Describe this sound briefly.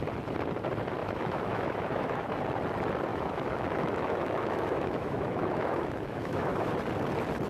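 Wind buffeting a phone's microphone on a moving motorcycle, with the motorcycle's engine and road noise underneath.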